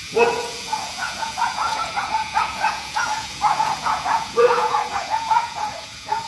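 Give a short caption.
Dog barking repeatedly.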